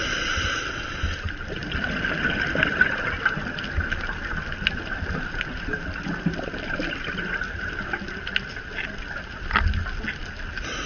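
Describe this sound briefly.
Scuba diver's breathing heard through an underwater camera.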